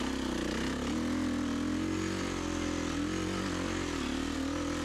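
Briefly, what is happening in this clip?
A KTM EXC-F 350's single-cylinder four-stroke engine, fitted with an FMF exhaust tip, running under way.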